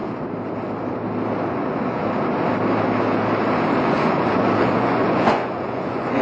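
Engine and road noise inside a moving taxi cab: a steady rush with a low hum that swells slightly after a couple of seconds, with one short knock about five seconds in.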